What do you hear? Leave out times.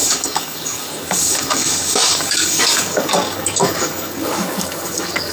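Links of a motor grader's steel axle drive chain clinking and rattling as they are handled inside the chain housing.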